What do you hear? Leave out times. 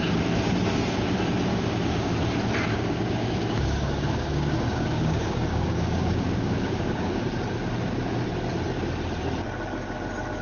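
Diesel engines running steadily as a Caterpillar TH63 telehandler comes down the ramp of a tilt-bed recovery truck.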